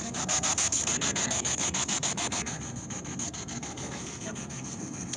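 Steady rumble inside a moving car, with a camera rubbing against clothing. A fast, even ticking, about ten a second, runs over it and weakens about halfway through.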